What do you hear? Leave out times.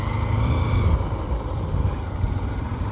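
Motorised two-wheeler running steadily as it is ridden along a road, with a continuous rumble of engine and road noise.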